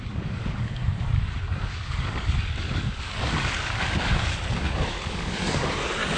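Geyser erupting from its hot-spring pool. The hissing, splashing spray of water and steam gets stronger about halfway through, with wind buffeting the microphone throughout.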